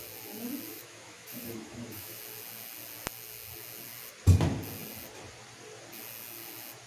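Electric tattoo machine buzzing in short runs, stopping and starting several times as the needle works on skin. A sharp click about halfway through and a loud bump a little later.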